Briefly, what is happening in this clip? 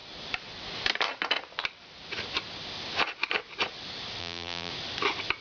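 Steel screwdriver tip jabbing and scraping at hardened builder's glue and a glued wood strip on a ceramic tile.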